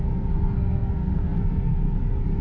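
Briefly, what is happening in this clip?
Car cabin noise while driving.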